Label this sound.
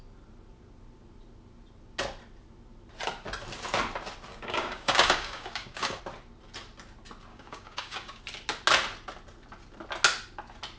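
plastic bag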